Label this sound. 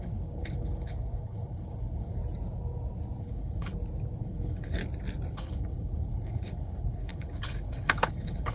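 wood stove fire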